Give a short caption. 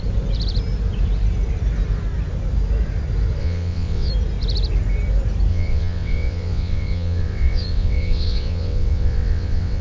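Estuary ambience.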